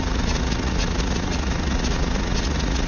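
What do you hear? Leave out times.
Steady rushing noise of wind and rough sea on the microphone, with frequent sharp crackles.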